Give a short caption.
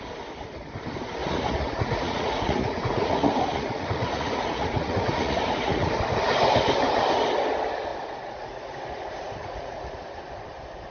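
A Class 50 diesel-electric locomotive coasting past, hauling a rake of Mk3 HST coaches.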